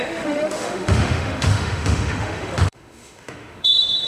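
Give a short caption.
Indoor basketball court sounds: a ball bouncing on the hardwood floor among voices in the hall.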